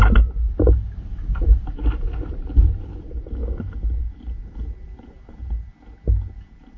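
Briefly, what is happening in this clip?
Wet gill net being hauled by hand into a small outrigger boat: rustling of the net and a run of knocks against the hull.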